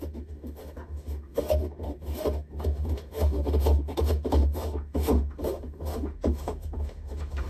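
Light-socket-to-outlet adapter being screwed by hand into a ceiling light bulb socket: repeated rubbing and scraping of the screw threads as it is twisted in, about two scrapes a second.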